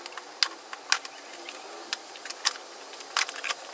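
Plastic front bumper cover of a 2010 Cadillac CTS Wagon being pulled off by hand: a handful of sharp snaps and clicks as its tabs and clips let go, two of them in quick succession near the end, over a faint steady hum.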